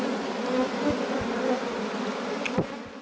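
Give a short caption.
Honeybees buzzing steadily in a swarm over an open hive's frames.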